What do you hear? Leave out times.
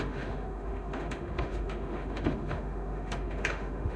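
Scattered clicks and knocks of plastic and metal as a replacement fuser assembly is pushed into a Canon LBP 6000 laser printer's frame and its locks seat.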